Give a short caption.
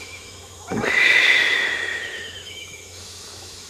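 A man blowing out pipe smoke in two long, loud hissing exhales.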